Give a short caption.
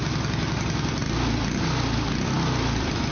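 A go-kart's Predator small engine, built by DRE Horsepower, running steadily on the stand.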